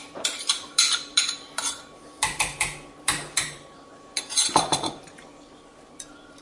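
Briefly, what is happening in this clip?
A metal spoon scraping and clinking against a yogurt container as the last of the yogurt is scraped into the soup pot.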